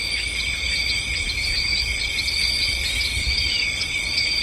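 Steady shrill insect chorus: several high pitches held together, flecked with faint quick ticks, over a low rumble.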